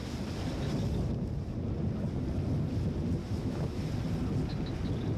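Loud, steady wind noise on the microphone mixed with rustling of tall grass and leaves as people push through the undergrowth.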